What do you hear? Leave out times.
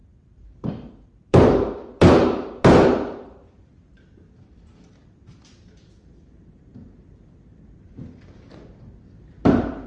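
Wooden mallet striking a wooden-handled timber-framing chisel, chopping waste out of a bridle-joint slot in a four-by-four rafter.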